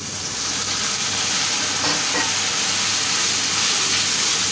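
Hot onion, garlic and chilli masala in oil sizzling in an iron karahi as a little water is poured in; the sizzle swells within the first second and keeps going while a metal spatula stirs it. This is the spice paste being braised (koshano) with a splash of water.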